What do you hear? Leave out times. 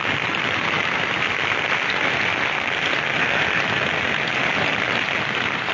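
Steady rain pattering densely on the ground and roofs.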